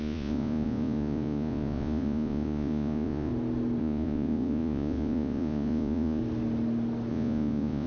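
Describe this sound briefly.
A Sea-Doo GTX 170 personal watercraft's three-cylinder Rotax engine runs under way on the water, its pitch stepping down and back up several times as the throttle is eased and reopened. Under it is a steady rush of water and wind.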